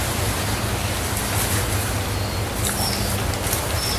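Outdoor garden ambience: steady background noise with a few faint, short high chirps and light clicks scattered through it.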